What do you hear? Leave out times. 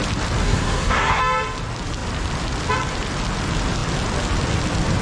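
Heavy rain falling in a steady, even hiss.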